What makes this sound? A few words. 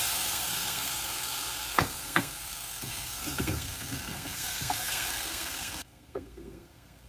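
frying food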